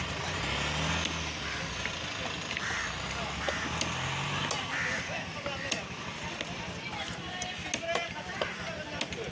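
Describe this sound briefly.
Cleaver chopping through a large fish on a wooden log block.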